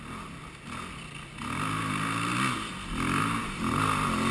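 Enduro dirt bike engine climbing toward the listener, getting louder about one and a half seconds in, its revs rising and falling again and again as the throttle is worked up the slope.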